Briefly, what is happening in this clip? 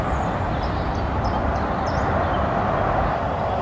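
Footsteps on wooden decking over a steady outdoor hiss, with small birds chirping throughout.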